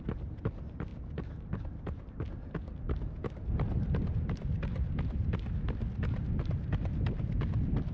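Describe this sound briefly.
Running footsteps of Nike Vaporfly Next% 2 racing shoes striking pavement in a quick, even rhythm.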